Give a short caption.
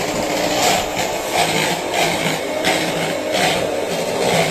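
Handheld electric mixer whisking egg white and sugar into a thick glaze in a plastic jug: the motor runs steadily.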